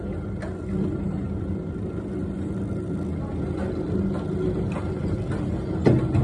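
Chairlift station machinery running: a steady low mechanical hum from the cable and return wheel, with scattered clicks as the chairs and cable pass over the pulleys. A couple of louder clunks come near the end.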